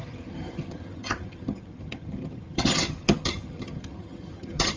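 Metal tweezers clicking and scraping against an opened smartphone's chassis and battery while the battery's adhesive pull tabs are worked loose: a handful of short, sharp clicks, the loudest cluster about two and a half seconds in.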